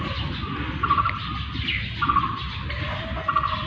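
Birds calling: one bird repeats a short call about once a second, four times, with fainter chirps from other birds around it.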